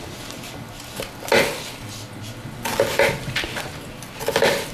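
Kitchen knife dicing a red onion on a wooden cutting board: scattered knocks of the blade against the board, the loudest about one and a half seconds in, two more around three seconds and a quick cluster near the end.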